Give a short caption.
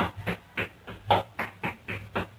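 Tap shoes' metal taps striking a tiled floor in hoofing footwork.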